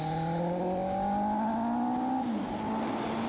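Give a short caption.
Honda CB650R's inline-four engine heard from the saddle while riding. Its pitch climbs and falls several times as the throttle is opened and closed, over a steady rush of wind.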